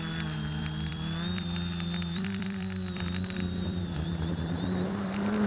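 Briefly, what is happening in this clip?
X550AIOP quadcopter's motors and propellers buzzing steadily, heard from the camera riding on the craft in flight.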